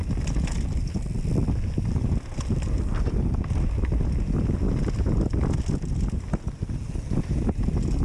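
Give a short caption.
Mountain bike descending a dirt trail at speed: heavy wind buffeting on the microphone and tyre rumble, with frequent clicks and rattles from the bike.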